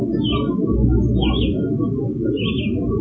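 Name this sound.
bird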